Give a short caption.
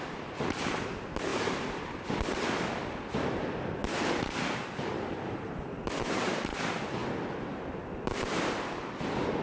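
A 19-shot, 350-gram consumer firework cake firing shot after shot.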